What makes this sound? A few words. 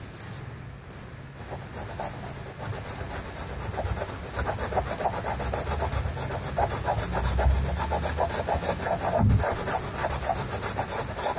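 pastel pencil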